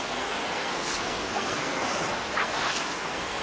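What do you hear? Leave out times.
Steady outdoor nature ambience: an even rushing noise like surf or wind, with a few faint short whistled calls and thin chirps scattered through it.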